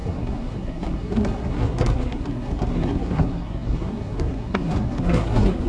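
Vehicle driving up a rough, stony dirt track, heard from inside the cab: a steady low engine and tyre rumble with knocks and rattles as it jolts over the rocks, several close together about five seconds in.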